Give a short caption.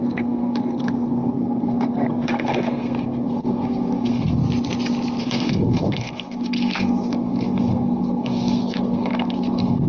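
Packing paper crinkling and tearing as it is pulled out of a clear vinyl crossbody bag, with scattered clicks of zipper and metal hardware.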